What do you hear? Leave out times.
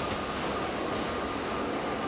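R68 subway car running at speed, heard from inside the car: a steady rumble of wheels on the track with a continuous high whine over it, and sharp clicks here and there as the wheels pass over rail joints.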